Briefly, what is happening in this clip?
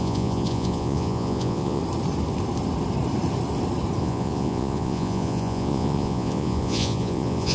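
Charcoal forge fire burning under a steady air blast, a constant low rushing noise with light crackles, as a machete blade heats for hardening.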